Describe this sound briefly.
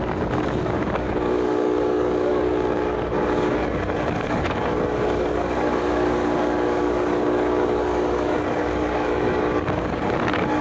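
Boat engine running steadily underway, a constant droning tone over the rush of wind and water.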